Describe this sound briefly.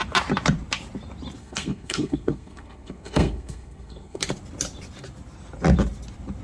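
Sharp plastic clicks and snaps as a Lindo dual-camera video doorbell is pressed onto its plastic wall bracket. The clicks come irregularly.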